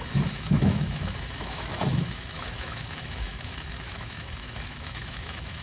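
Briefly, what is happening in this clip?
Kitchen clatter of a plate and cooking pot.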